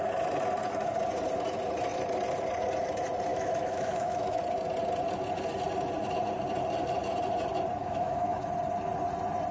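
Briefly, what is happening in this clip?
Bench drill press running at speed, its 5 mm twist bit cutting a pilot hole through 40×40 steel hollow section, with a steady motor hum.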